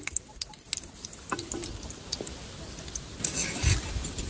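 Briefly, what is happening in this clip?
Oil sizzling in a steel kadai, with knocks and scrapes of utensils against the pan.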